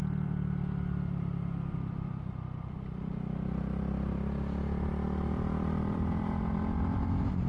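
Honda Grom's 125 cc single-cylinder engine running steadily on the move. The engine note eases off a little about two and a half seconds in, then builds back up over the rest.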